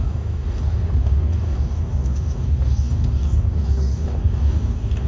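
A young macaque eating ripe mango close to the microphone, with small wet chewing and smacking sounds over a steady low rumble. A few short rising bird chirps sound in the background about two and a half seconds in.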